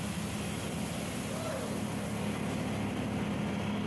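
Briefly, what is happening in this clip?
Touchless automatic car wash running: a steady machine hum from its pumps and motors under the hiss of water and foam spraying onto a car.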